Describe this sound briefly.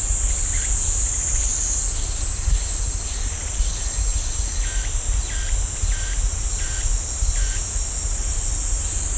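A chorus of cicadas droning without a break at a high pitch.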